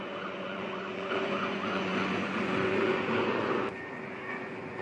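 D2-class Combino tram humming steadily as it stands at the stop. Over the hum is a fast warbling tone, about three rises and falls a second, that cuts off suddenly about four seconds in.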